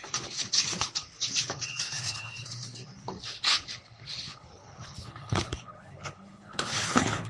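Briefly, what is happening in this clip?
Handling noise at a workbench: scattered irregular clicks, taps and rustles over a faint low hum.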